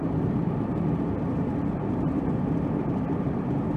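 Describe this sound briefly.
Steady in-flight cabin noise of an Airbus A321-200 heard from a window seat: a constant engine and airflow rumble.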